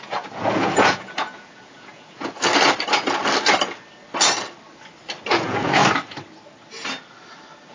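A workbench drawer full of hand tools pulled open and rummaged through: tools clattering and knocking against each other in several short bursts.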